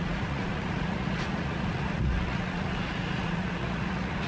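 Steady low hum of room tone, with one dull thump about two seconds in.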